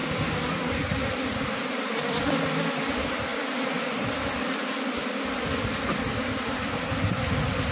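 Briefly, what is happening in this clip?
Honeybee colony buzzing steadily in a mass around an opened top-bar hive while a comb is lifted out.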